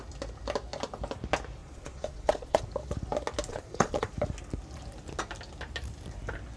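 Pork pieces sautéing in a stainless steel pot, sizzling with many irregular crackles and pops, mixed with light clicks of a spoon and pepper container against the pot.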